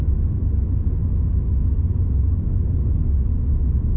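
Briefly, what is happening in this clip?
Steady low cabin rumble of a Bombardier CRJ-700 regional jet in flight, the noise of airflow and its rear-mounted turbofans heard from inside the cabin.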